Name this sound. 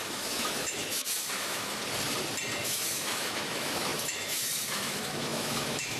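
packaging machine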